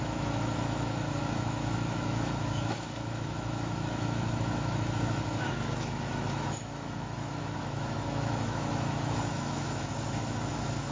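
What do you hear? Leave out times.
Engine of a Takakita SW1100W crawler bale wrapper running steadily while the machine loads a round bale of rice silage and begins wrapping it in film.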